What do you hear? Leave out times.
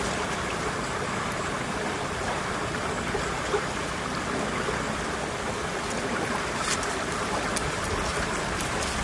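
Steady rushing of flowing water.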